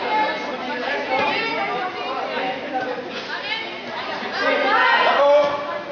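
Chatter of several voices echoing in a sports hall, with one voice rising louder near the end.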